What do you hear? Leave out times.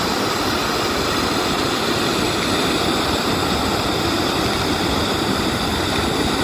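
Air rushing out through the open twist valve of a large vinyl inflatable corgi as it is pressed down to deflate: a steady hiss that slowly grows a little louder.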